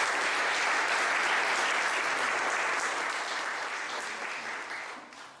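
Audience and panelists applauding, a steady round of clapping that tapers off and fades out near the end.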